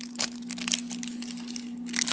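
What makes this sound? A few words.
plastic wrap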